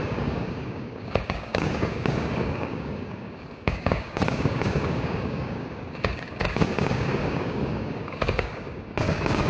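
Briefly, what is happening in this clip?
Pirotecnica Pannella aerial firework shells bursting one after another, each bang trailing off in a fizzing, crackling tail.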